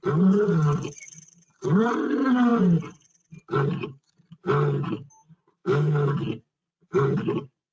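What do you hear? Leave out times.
Male lion roaring: two long, deep moaning roars that rise and fall in pitch.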